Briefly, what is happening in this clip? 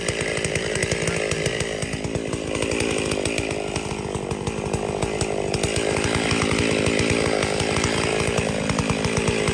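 Gasoline chainsaw running through a cut in a tree being felled.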